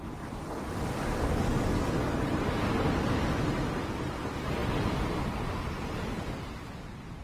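Small waves breaking and washing up a pebble shore. The wash swells about half a second in and slowly dies away toward the end.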